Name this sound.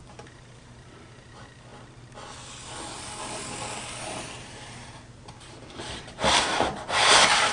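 marker pen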